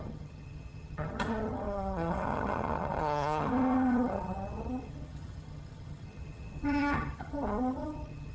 Mladinska, Maribor, Slovenia - late night creaky lullaby for cricket/8
cricket outside, exercising creaking with wooden doors inside